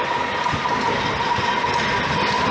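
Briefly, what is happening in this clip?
Steam locomotive 03 1010, a three-cylinder German express engine, approaching and running past, its rumble and clatter on the rails growing steadily louder. A thin steady high whine sounds over the running noise.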